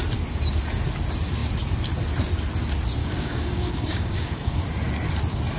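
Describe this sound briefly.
Steady, high-pitched chorus of crickets and other insects, with a faint low rumble underneath.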